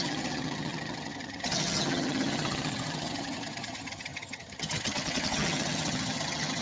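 Twin-cylinder diesel engine of a custom chopper running on the stand, with the throttle opened sharply about one and a half seconds in and again around four and a half seconds in, each time getting louder and then easing back.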